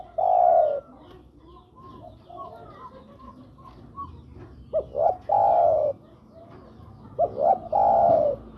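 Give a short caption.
Spotted dove (tekukur) cooing its advertising call, the male's call to a female.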